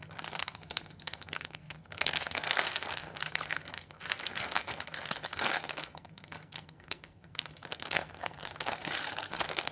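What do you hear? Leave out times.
Crinkly plastic bag of a shower sponge being handled and squeezed in the hands, crinkling on and off.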